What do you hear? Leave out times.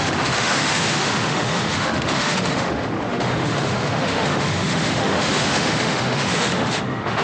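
Heavy wind noise on the microphone of a moving vehicle, with engine and road noise running steadily underneath.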